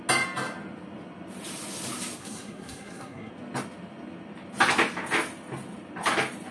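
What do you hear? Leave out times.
Kitchen clatter.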